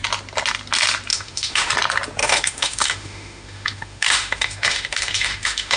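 Clear plastic bag crinkling and small plastic clicks as Lego minifigure pieces are handled, in irregular bursts with a short pause about two-thirds of the way through.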